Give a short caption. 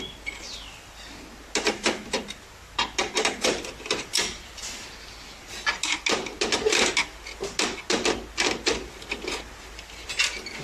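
Irregular clusters of small clicks, taps and scrapes from a screwdriver on screws and the sheet-metal sensor mounts inside an Océ PlotWave 300 scanner.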